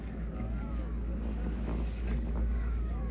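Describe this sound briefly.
Steady low rumble of wind and the moving chair on the microphone during a chairlift ride, with faint voices talking in the background.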